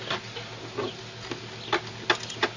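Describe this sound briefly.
Irregular light clicks and taps of a video cable's plug and fingers against a monitor's plastic back and ports while the cable is fumbled into place.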